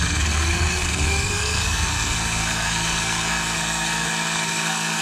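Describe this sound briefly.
RC car's stock brushless motor run up to full throttle on the bench, spinning the drivetrain and tyres in the air.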